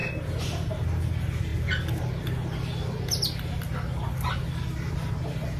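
Young F1 × AF cross canary giving a few short, high, downward-sliding chirps a second or so apart, one of them a quick double about three seconds in, over a steady low hum.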